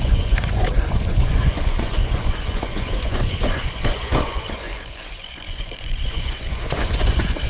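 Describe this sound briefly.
Carbon gravel bike on narrow 34 mm tyres rolling fast down a leaf-covered dirt singletrack: tyres crunching over leaves, dirt and roots, with the bike rattling and clicking over the bumps and a heavy low rumble of wind and trail buzz on the camera microphone.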